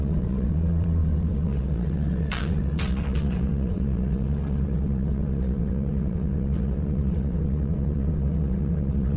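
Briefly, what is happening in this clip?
Steady drone of a hybrid city bus's drivetrain heard from inside the cabin, with a constant low hum.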